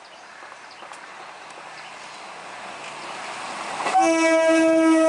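Indian Railways EMU local train approaching, its running noise on the rails growing steadily louder, then sounding its horn: a loud, steady blast that starts about four seconds in.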